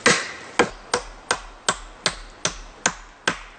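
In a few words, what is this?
handsaw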